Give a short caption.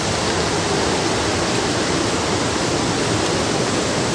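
Steady, even rushing noise like running water.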